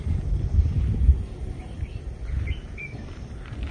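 Outdoor ambience: an irregular low rumble on the microphone, strongest in the first second or so, with a few faint high bird chirps near the end.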